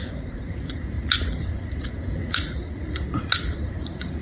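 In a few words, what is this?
hose nozzle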